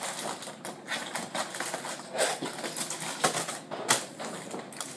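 Scattered light clicks and knocks, one or two a second, from someone moving about a kitchen and handling things at the counter while fetching a knife.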